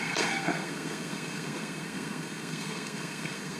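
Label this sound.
cookware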